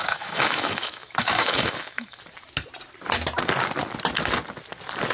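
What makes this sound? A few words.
crunching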